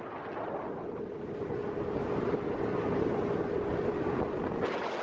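Small boat's motor running at speed across open water: a steady engine hum under the rush of wind on the microphone and water off the hull. The wind and water noise gets louder about four and a half seconds in.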